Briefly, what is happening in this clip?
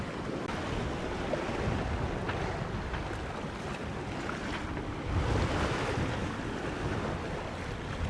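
Wind buffeting the microphone over choppy, wind-driven water.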